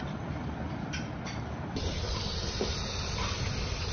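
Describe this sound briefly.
Metal engine parts being handled on a workbench, with scattered clinks and knocks.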